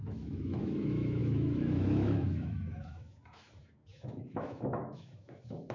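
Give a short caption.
A motor vehicle passing by.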